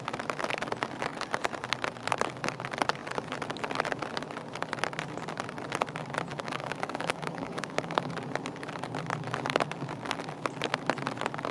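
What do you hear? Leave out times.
Steady rain, with drops striking close by as a dense, irregular ticking that runs on without a break.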